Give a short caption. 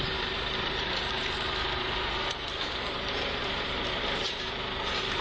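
Steady engine drone under a dense hiss, like a vehicle idling close by, with a few faint ticks.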